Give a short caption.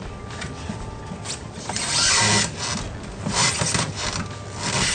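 A cork bark slab scraping against the glass walls of an aquarium as it is forced down between them, in several bursts.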